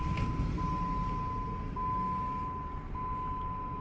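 2005 Jeep Grand Cherokee engine idling, heard from inside the cabin, with a misfire and loss of power that the mechanic puts down to a head gasket or intake gasket leak letting antifreeze into the combustion chamber. Over it a steady high warning chime sounds in long tones broken by short gaps about every second, the open-driver's-door warning.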